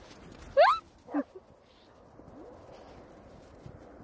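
A dog playing in snow gives two short yelps about a second in, the first rising sharply in pitch and the second falling, with soft crunching of steps in snow behind.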